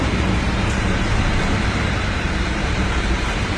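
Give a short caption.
Stormy sea heard from aboard a ship: a steady loud rush of wind and breaking waves over a deep rumble.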